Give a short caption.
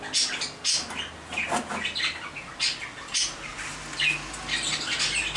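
Short scrapes and crunches of a hand trowel digging and mixing soil in a wooden raised bed, with birds chirping.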